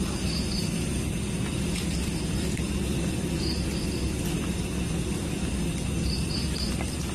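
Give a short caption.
Night crickets trilling steadily over a low, even rush, with a few sharp crackles from the campfire's wood embers.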